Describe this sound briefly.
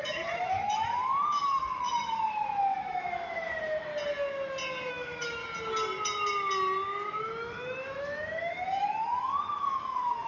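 Fire truck siren sounding a slow wail.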